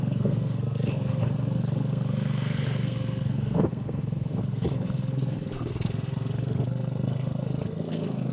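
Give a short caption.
Suzuki Satria FU 150 single-cylinder four-stroke motorcycle engine in a homemade buggy, running steadily under way.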